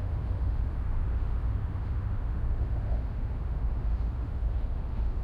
Würzburg, Deutschland - Würzburg, Mainwiesen, afternoon
At the meadows of the river Main at a warm summer afternoon. The constant sonorous traffic sound of the nearby riverdside street - passengers talking and walking by and a jogger passing by. The chirps of some birds in the trees.
soundmap d - social ambiences and topographic field recordings
24 July 2013, 18:00